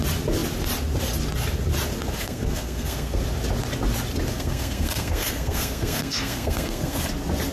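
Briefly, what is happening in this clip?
Soft, irregular footsteps and clothing rustle as a toddler in a puffy snowsuit walks on hallway carpet, with scattered light clicks.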